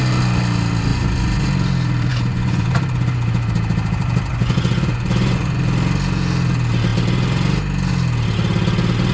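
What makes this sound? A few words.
snowmobile engine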